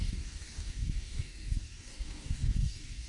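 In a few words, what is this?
microphone buffeting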